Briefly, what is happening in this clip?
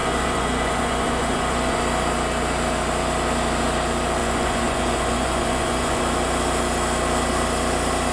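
TimberKing 2000 band sawmill running steadily, its band blade making a thin first cut along a white willow log.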